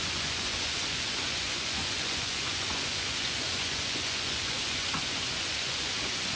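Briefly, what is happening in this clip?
Steady rain falling: an even hiss, with a few single drops ticking out of it now and then.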